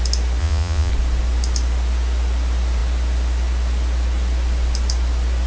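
Computer mouse button clicking four times, each click a quick press-and-release pair, over a steady low electrical hum.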